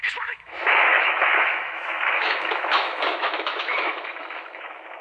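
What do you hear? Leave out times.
A caller's broken voice over a telephone line.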